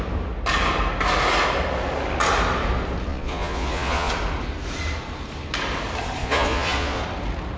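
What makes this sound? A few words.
trowel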